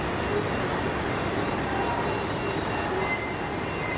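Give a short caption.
Large demolition excavator running.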